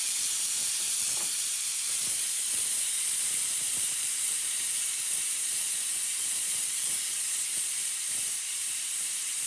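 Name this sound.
pressure cooker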